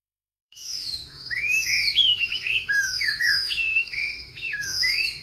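Birdsong starting about half a second in: a quick run of clear whistled notes that slide up and down, mixed with short fluttering trills.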